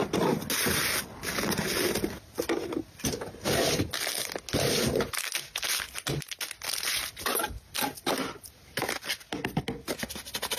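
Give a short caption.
Close-up handling of packaging: crinkling and tearing of plastic wrap and paperboard, with taps and scrapes as items are handled and set down on a table.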